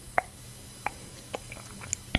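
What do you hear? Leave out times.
Close-miked ASMR mouth sounds.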